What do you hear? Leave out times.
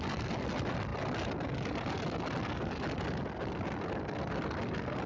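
Wind rushing and buffeting over the microphone of a camera held at the open window of a moving car, over the car's steady road noise.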